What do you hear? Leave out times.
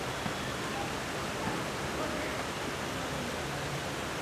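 Steady rushing of water pouring down the glass panels of an artificial stage waterfall, with faint voices in the background.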